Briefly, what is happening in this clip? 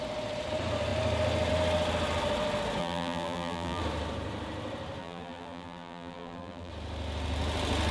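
1959 Citroën 2CV's 425 cc air-cooled flat-twin engine as the car drives by.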